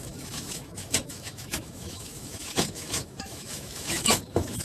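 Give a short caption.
Gloved hands kneading raw minced meat with spices in a stainless steel bowl.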